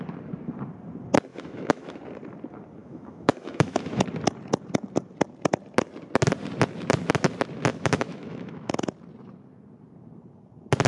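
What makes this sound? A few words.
fireworks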